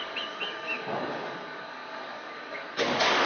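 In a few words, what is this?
factory machinery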